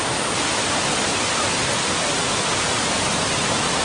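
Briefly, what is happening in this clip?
Steady, even rush of running water in the pond, with faint voices in the background in the later part.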